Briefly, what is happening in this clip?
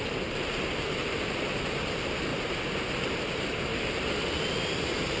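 Steady rushing hiss of rain and wind, with a small Skyartec Wasp V3 electric RC helicopter flying low under it.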